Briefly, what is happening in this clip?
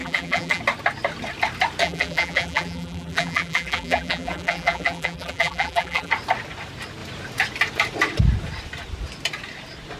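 A fork beating egg in a ceramic plate.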